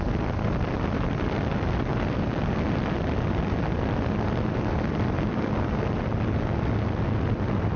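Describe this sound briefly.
DJI F550 hexacopter's motors and propellers, heard through the onboard camera, running with a steady hum and wind rushing over the microphone.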